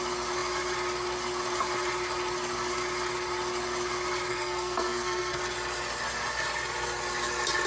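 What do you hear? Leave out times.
KitchenAid Professional 6000 HD stand mixer running steadily with a constant hum, its flat beater mixing crumbly cookie dough.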